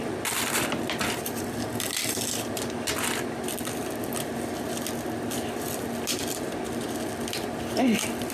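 Hands kneading ground turkey meatloaf mixture in a bowl: soft, scattered squishes and clicks over a faint steady room hum.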